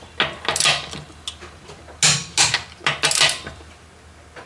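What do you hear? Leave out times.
Click-type torque wrench on car wheel lug nuts, clicking as each nut reaches the set torque: sharp metallic clicks in groups of two or three, about eight groups with short pauses between.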